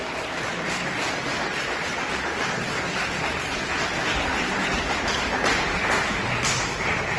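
Audience applauding, a dense, steady patter of clapping.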